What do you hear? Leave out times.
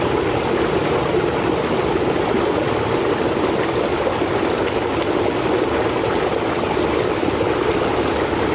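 Small waterfall in a rock-lined garden stream, water splashing and trickling over stones in a steady rush.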